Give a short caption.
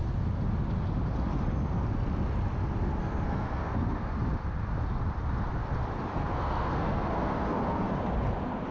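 Car driving along a road: steady engine and tyre noise.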